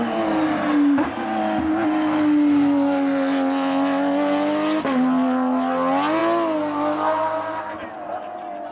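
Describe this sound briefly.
Porsche GT rally car's flat-six engine revving hard, its pitch climbing under acceleration and falling away on braking, again and again through a series of corners. The engine note changes abruptly a few times where one pass gives way to another.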